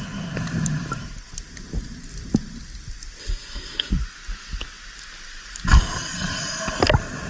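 Muffled water sound picked up by a camera near and under the sea surface: a low rumble with scattered clicks and soft thumps, and two sharper knocks about six and seven seconds in.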